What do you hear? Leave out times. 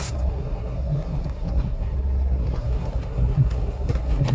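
Engine and low road rumble of a vehicle crawling over a rough, potholed dirt track, heard from inside the cabin, with scattered knocks and rattles as it bounces over the ruts.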